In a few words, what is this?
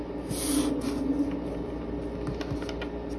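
marker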